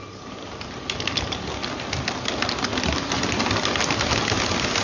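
LEGO model train running past close by, its wheels clicking and rattling over the plastic track joints, getting louder and denser as it approaches.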